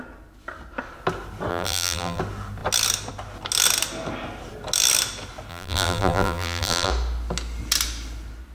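Ratchet wrench clicking in repeated strokes as the plastic oil filter housing cap on a Mercedes A150 engine is screwed down, first on a ratchet and extension, then on a torque wrench being brought to 25 N·m. The sharpest, loudest clicks come in the last few seconds.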